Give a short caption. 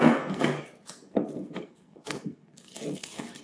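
Clear plastic shrink wrap being torn and peeled off a small cardboard product box by hand, crinkling and crackling in irregular bursts.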